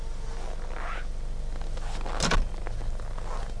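Powered tailgate of a 2016 Audi Q3 closing on its motor after a one-touch press of the close button. It shuts with a single thump about two and a half seconds in.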